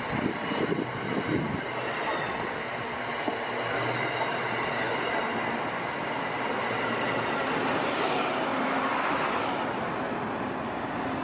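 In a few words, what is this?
passenger train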